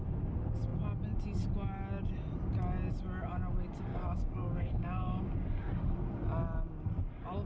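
A woman talking over the steady low rumble of a car cabin on the move: road and engine noise heard from inside.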